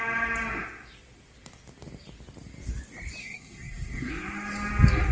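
Two long, drawn-out animal calls, each a little over a second long, the first near the start and the second about four seconds in.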